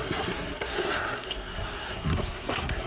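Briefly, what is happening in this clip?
Wind rumbling on the microphone, with a few sharp clicks and knocks.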